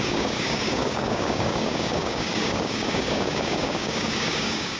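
Flash floodwater rushing and churning through a concrete-lined drainage channel, a steady loud rush that fades out near the end.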